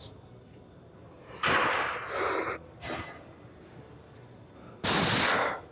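A man's two forceful, noisy breaths, about one and a half seconds in and again about four and a half seconds in, as he braces under a heavy barbell on the bench press.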